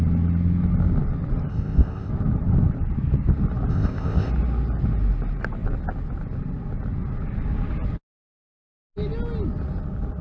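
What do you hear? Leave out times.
A box van's engine revving up as it pulls past close by.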